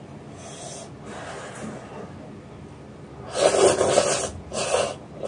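Slurping hot vegetable noodles: one long, loud slurp about three and a half seconds in, then two shorter slurps.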